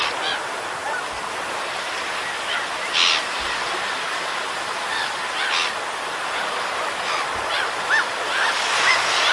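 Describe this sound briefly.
Steady outdoor background hiss.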